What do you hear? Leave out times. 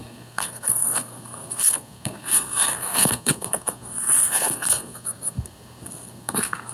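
Stiff kinetic sand being dug and scraped out of a plastic tub with scissors: irregular crunchy scrapes and sharp clicks of the blades against the plastic.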